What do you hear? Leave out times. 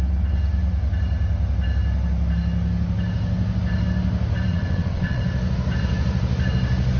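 BNSF diesel freight train passing close by: locomotive engines running and wheels rumbling on the rails.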